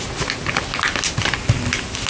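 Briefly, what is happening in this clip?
Plastic packaging crinkling as it is handled by hand: a few scattered crackles.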